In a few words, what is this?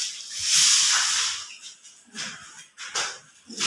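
broom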